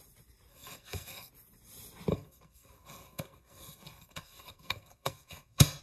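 Hands working and dividing bread dough on a kitchen countertop: scattered light taps and scrapes, with two sharp thumps in quick succession near the end.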